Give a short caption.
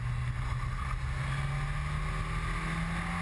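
Ford Escort RS Cosworth's turbocharged 2.0-litre four-cylinder pulling hard on track. The engine note rises through each gear and drops sharply at the upshifts, with a few deeper dips under braking, over steady road and wind noise.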